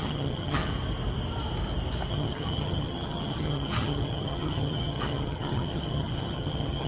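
Steady high-pitched insect chorus, typical of crickets in tropical garden vegetation, holding several unbroken tones over a low background hum. Faint clicks now and then and faint voices of passers-by sit underneath.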